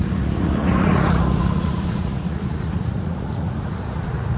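A steady engine hum with a low, even drone, with a brief swell of rushing noise about a second in.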